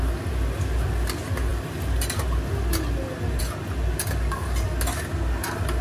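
Steel ladle stirring a boiling mutton curry in an aluminium pressure cooker, clinking and scraping against the pot at irregular moments. A low thudding pulse, about three a second, runs underneath.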